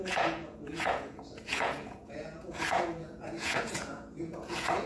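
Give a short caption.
A kitchen knife chopping food on a cutting board.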